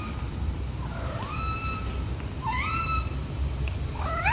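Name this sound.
cat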